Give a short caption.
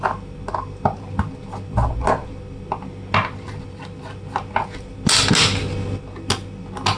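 Small metal watch parts and tweezers clicking and tapping on a hard bench in scattered light ticks.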